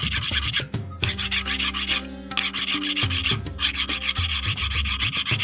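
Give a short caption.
A flat metal file rasping in quick back-and-forth strokes as a sewing machine's metal connecting link is rubbed along it, dressing the back side of the link so it fits without binding.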